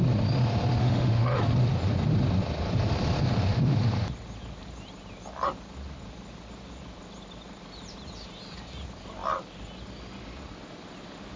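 A 4x4's engine idling with a low rumble that stops abruptly about four seconds in. After that, short single animal calls come every few seconds over quiet bush, with a few faint high chirps.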